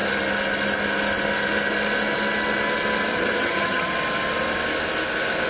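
Small electric spin motor driving a balancing-rig rotor at speed, a steady high-pitched whine and hiss. The rotor carries a washer taped on as a deliberate unbalance.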